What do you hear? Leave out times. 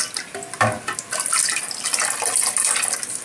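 Broth in a metal pot being stirred and ladled.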